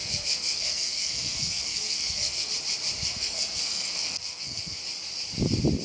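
Cicadas buzzing in a steady, high-pitched chorus with a fast shimmering pulse. Near the end come a few short bursts of low rumble.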